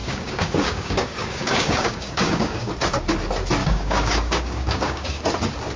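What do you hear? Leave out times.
Footsteps and shuffling of a group of people walking through a narrow corridor: a dense, irregular run of knocks and clicks.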